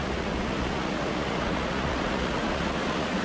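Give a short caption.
Rushing river water: a steady, even roar of current over rocks with no break.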